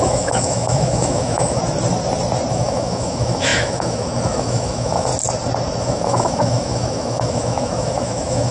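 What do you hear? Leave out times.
Chickens feeding from a person's hand: faint, scattered sharp pecking taps and an occasional soft cluck, over a steady high drone of insects.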